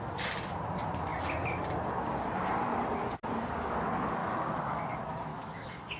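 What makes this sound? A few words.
bird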